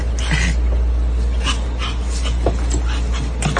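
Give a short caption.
Affenpinschers playing and scuffling, making scattered short, sharp dog sounds over a steady low hum.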